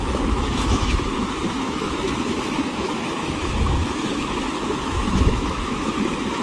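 Steady rush of flowing river water, with a few soft low bumps.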